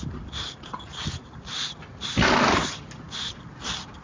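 A Slick 'n Easy pumice-type grooming block scraping through a horse's shedding winter coat in short, raspy strokes, a few a second. A little past the middle the horse snorts once, a loud noisy blow about half a second long.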